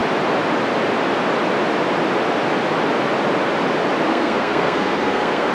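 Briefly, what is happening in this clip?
Steady hiss of an open-squelch FM receiver tuned to the ISS's 145.800 MHz downlink, with no SSTV tones coming through: the radio is picking up only noise.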